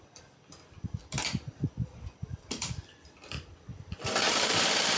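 A few light clicks and knocks of fabric being handled and lined up under the presser foot. About four seconds in, the sewing machine starts stitching in a fast, steady run.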